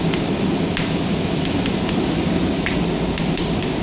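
Chalk writing on a chalkboard: faint, scattered taps and short scratches of the chalk strokes.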